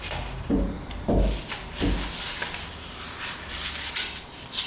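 Paper pages of a hardcover picture book being turned and the book being handled: several short rustles and a few soft knocks.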